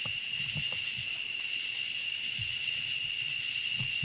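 A night insect chorus of crickets: a steady, high-pitched trill that holds through the whole stretch, with a few faint low thumps beneath it.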